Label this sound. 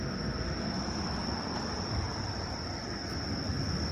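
insects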